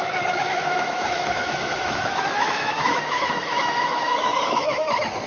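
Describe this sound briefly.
Twin brushless electric motors of a radio-controlled catamaran whining at speed as it runs across the water, with the hiss of its spray.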